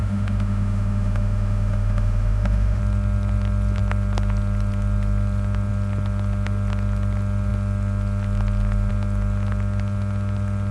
Weißwasser, Germany - Transformer 2– eletrical hum, spattering rain
The small transformer next to the larger oddly makes a deeper hum.
Weißwasser/Oberlausitz, Germany